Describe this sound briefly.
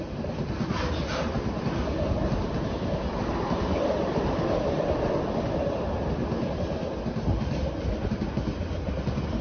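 Intermodal container wagons of a freight train rolling past, a loud steady rumble of wheels on the rails.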